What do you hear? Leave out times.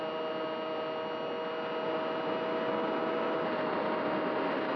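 The motor and propeller of a radio-controlled model Spitfire, heard from its onboard camera: a steady whine over rushing air.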